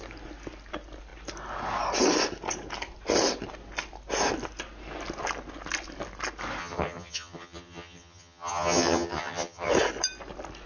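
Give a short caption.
Close-miked mukbang eating: a person chewing and biting soft, saucy food taken up with chopsticks, wet mouth sounds throughout.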